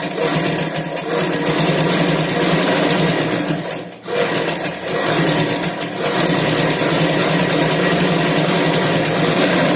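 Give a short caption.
Black domestic straight-stitch sewing machine running at speed, stitching a straight seam through the fabric.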